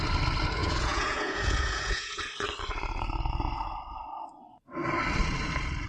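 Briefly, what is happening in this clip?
Tiger roaring and growling in about four long, rough calls, separated by short breaks.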